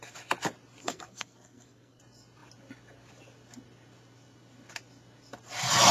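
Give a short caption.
Cardstock being handled on a scoring board: scattered light taps and scuffs.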